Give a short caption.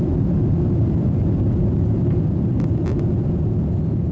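Cabin noise inside a Ryanair Boeing 737 jet airliner in flight.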